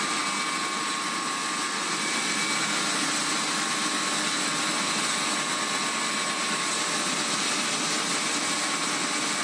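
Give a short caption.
Steady drone of electric-motor-driven centrifugal pumps running, a constant whine over an even rushing hiss.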